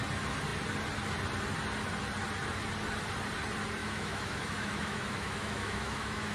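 Bakery machinery running steadily: a constant low hum under an even rushing noise.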